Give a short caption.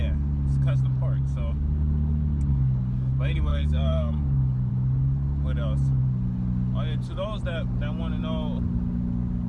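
Cabin noise of a 2018 Honda Civic Hatchback Sport with CVT cruising at highway speed: a steady low engine and road drone whose pitch sways gently.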